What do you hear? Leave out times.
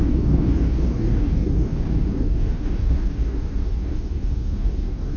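Boeing 737-300 with CFM56 engines heard from inside the cabin during the landing rollout.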